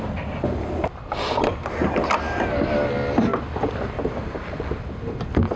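A small electric motor on a motorhome runs with a steady low whirr, with scattered clicks and knocks over it, the sharpest near the end.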